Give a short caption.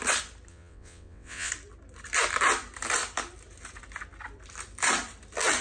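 Parcel packaging being torn open by hand.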